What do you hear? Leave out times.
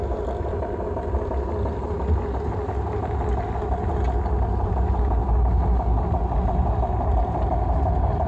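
Garden-railway model diesel locomotive running.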